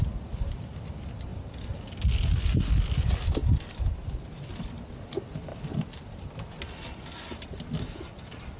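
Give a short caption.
Via ferrata lanyard carabiners clinking and scraping against the steel safety cable and rock as climbers move up, with scattered sharp metallic clicks.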